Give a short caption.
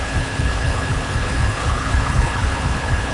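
A cooling fan running close to the microphone: a steady whirring hiss with a thin high tone, over an uneven low rumble.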